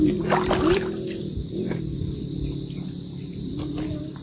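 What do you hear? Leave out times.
Shallow seawater sloshing and lapping as someone wades through it.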